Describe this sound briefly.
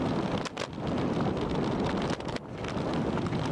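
Wind rushing over the microphone of a camera on a moving bicycle, a steady, loud low rumble that dips briefly a few times.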